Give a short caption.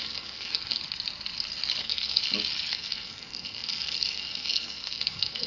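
Hot oil sizzling and crackling steadily as a batch of olie bollen deep-fries in a stainless pot. Metal tongs clack against the pot a couple of times.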